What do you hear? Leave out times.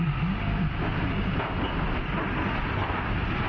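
Steady engine and road noise heard from inside a moving vehicle.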